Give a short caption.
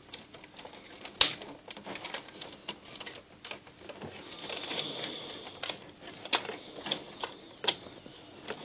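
Irregular clicks and rattles of a CD player's plastic loader mechanism being handled and turned over by hand.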